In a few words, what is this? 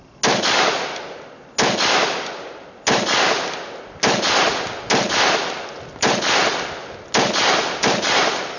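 rifle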